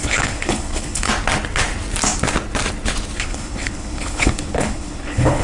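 Tarot deck being shuffled by hand: a run of irregular light flicks and slaps of cards against one another.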